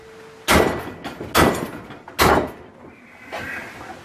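Hammer blows on a metal bar clamped in a bench vise: three sharp strikes about a second apart, each ringing briefly, the first the loudest.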